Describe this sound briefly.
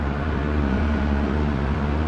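22-ton JCB JS220 crawler excavator's diesel engine running steadily under load, with a slight waver in its pitch as the hydraulics lift and swing a suspended steel fuel tank.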